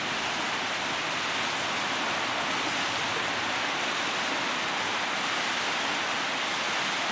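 A river running high, rushing through whitewater rapids: a steady, even rush of water.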